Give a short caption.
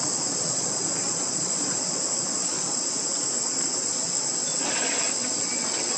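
Steady, high-pitched drone of insects.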